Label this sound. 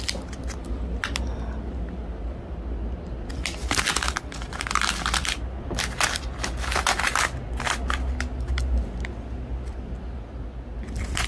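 plastic bag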